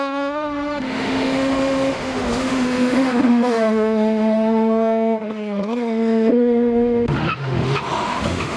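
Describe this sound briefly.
Rally cars driven hard on a stage: engines at high revs rising and falling with throttle and gear changes, with tyres squealing and skidding.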